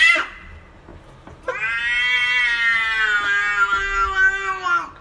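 Domestic cat meowing: the end of a rising call in the first half second, then, after a short pause, one long drawn-out meow of about three seconds that drops in pitch as it ends.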